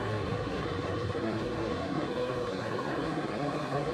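Radio-controlled Caterpillar bulldozer model running as it pushes dirt: a steady mechanical whine and hum of its drive and hydraulics.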